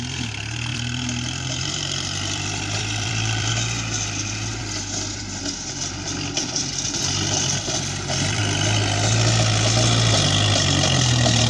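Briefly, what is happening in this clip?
Diesel tractor engine hauling a trolley loaded with soil along a dirt track.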